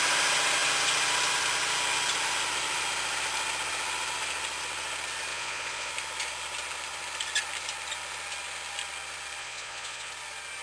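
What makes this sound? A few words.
tractor engine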